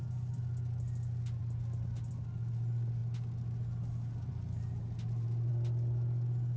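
Chevrolet Camaro ZL1's supercharged 6.2-litre V8 cruising at steady speed, heard inside the cabin as a steady low drone, swelling slightly a couple of times. Faint scattered ticks lie over it.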